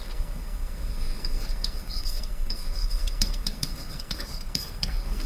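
Stylus tip tapping and scratching faintly against a writing tablet as a word is handwritten: a run of small irregular ticks and scrapes over a steady low hum.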